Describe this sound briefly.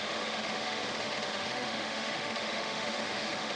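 Standard 8 cine projector running: a steady mechanical whirr and hum with no change in pace.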